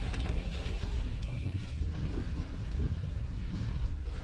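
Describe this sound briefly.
Bicycle rolling fast over a dirt trail: tyre rumble and frame rattles under heavy wind buffeting on the microphone, with scattered knocks from bumps.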